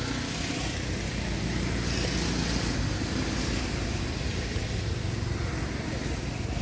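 Steady low rumble of a motor running, with a light hiss over it.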